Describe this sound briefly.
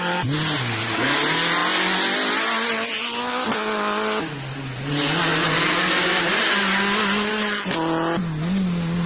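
Renault Clio rally car driven flat out, its engine pitch climbing through each gear and dropping sharply on lifts and downshifts several times.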